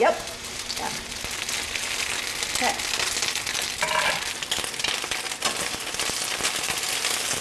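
Shishito peppers sizzling in hot olive oil in a stainless steel skillet just after being tipped in: a steady frying hiss full of small crackles and pops.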